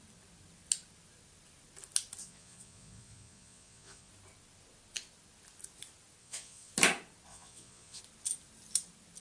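Hand crimping pliers pressing bootlace ferrules onto the stranded conductors of a 3 × 1.5 mm² cord: a run of faint, irregular sharp clicks and snaps from the tool's jaws, the loudest one about two-thirds of the way through.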